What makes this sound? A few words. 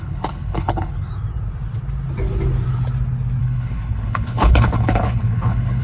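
swatting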